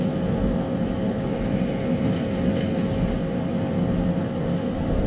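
Diesel railcar running, heard from inside the passenger cabin: a steady low rumble of engine and wheels with a constant faint hum.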